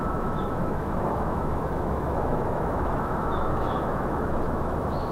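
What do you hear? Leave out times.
Distant Solaseed Air Boeing 737-800 jet airliner on final approach and landing: a steady engine rumble with a faint high whine. Small birds chirp briefly several times over it.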